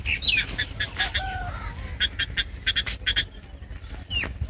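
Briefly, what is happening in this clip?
Birds chirping.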